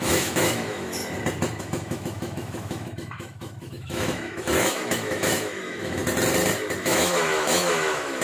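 Kawasaki Ninja RR 150cc two-stroke single on its stock exhaust, kick-started and catching at once, then revved on the throttle in repeated blips. The loudest revs come about five seconds in and again around seven seconds.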